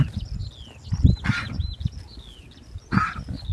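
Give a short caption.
A songbird singing a short phrase over and over.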